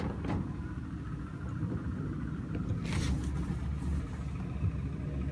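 Short plastic clicks and a brief scraping rub as the washing machine's inlet hose coupling is handled and fitted back onto the water inlet valve, over a steady low rumble.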